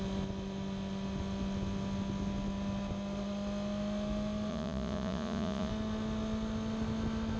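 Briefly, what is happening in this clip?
Kawasaki ZX-6R's inline-four engine running at a steady cruise, heard from a GoPro mounted on the motorcycle over a steady rush of noise.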